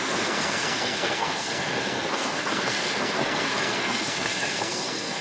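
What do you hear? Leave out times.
Freight train of open-top gondola wagons rolling past close by: loud steady wheel-on-rail rumble and clatter, with a thin high ring held over it.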